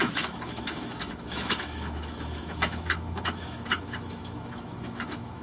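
Scattered light clicks and ticks as a bolt and washer are fitted and hand-threaded into a car's plastic underbody service panel, the sharpest click right at the start.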